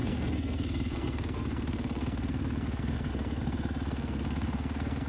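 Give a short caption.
Yamaha 450 motocross bike's single-cylinder four-stroke engine running steadily and loud.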